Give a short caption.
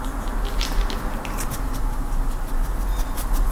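A small dog licking and chewing at its food: scattered soft wet clicks and smacks, irregular, over a faint steady hum.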